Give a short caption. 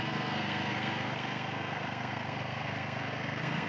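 Lifan 14 hp air-cooled single-cylinder diesel engine running at high speed.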